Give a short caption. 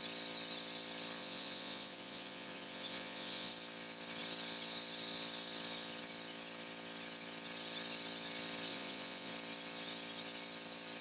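Pressure washer running steadily: the even drone of its motor under a loud, high-pitched hiss of the water jet spraying, wavering slightly in pitch.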